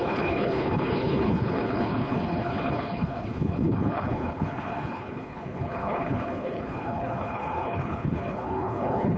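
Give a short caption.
Jet airliner engines.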